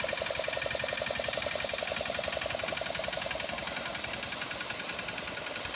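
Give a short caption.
The diesel engine of a Same 603 4WD tractor runs steadily.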